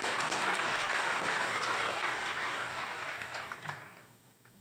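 Audience applauding, with a few distinct sharp claps near the start. The applause dies away about four seconds in.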